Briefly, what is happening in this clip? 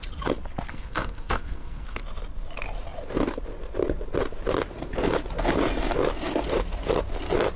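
Crushed ice being bitten and chewed close to the microphone: a rapid, uneven run of hard crunches, denser in spells.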